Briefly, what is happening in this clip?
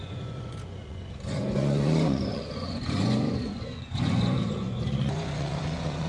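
Formula Offroad buggy's engine revving hard on a steep dirt hill climb, the revs rising and falling again and again as the throttle is worked and the tyres scrabble for grip.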